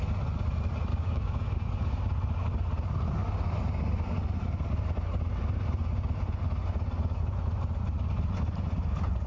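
Harley-Davidson V-twin motorcycle engines idling together at low speed, a steady low rumble.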